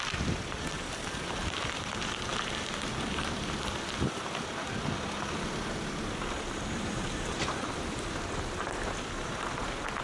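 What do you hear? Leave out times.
Outdoor street noise: wind rumbling on the microphone over traffic, with a few scattered short clicks and knocks.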